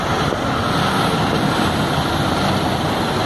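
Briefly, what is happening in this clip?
Steady street traffic: cars and other motor vehicles driving past, a continuous mix of engine and tyre noise.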